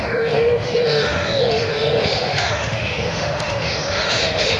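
A chorus of aviary birds: many small birds chirping rapidly, over a low, repeated wavering coo.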